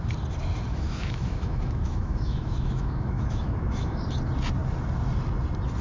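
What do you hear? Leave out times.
Bristle brush dipping into a can of primer and brushing it along a brick-to-concrete joint.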